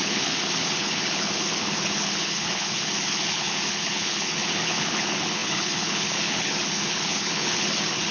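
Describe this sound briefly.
Large sawmill band saw running steadily, with a loud constant hum and a strong high hiss.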